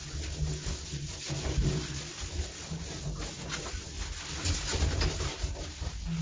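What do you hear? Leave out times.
Hand scrubbing of tiled bathroom surfaces: irregular rough rubbing strokes.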